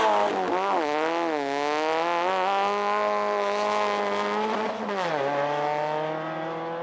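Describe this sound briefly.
Two rally cars driven hard through a tarmac corner one after the other. Their engines rev high, and the pitch climbs and drops with throttle and gear changes.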